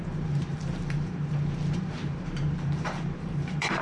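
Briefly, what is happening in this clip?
A steady low hum, with a few faint, brief noises as raw elk hindquarter muscles are pulled apart by hand along their seams.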